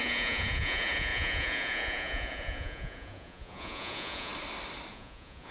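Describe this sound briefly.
A woman's slow, deep breaths, three in a row.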